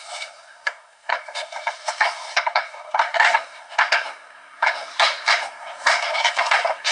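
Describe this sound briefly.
Hands handling a toy dump truck's wheel on its axle: a steady run of small clicks, taps and rubbing scrapes as the tyre and hubcap are pressed and turned.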